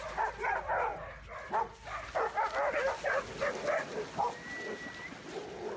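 Dog barking and yipping excitedly in quick short bursts for about four seconds, then quieting.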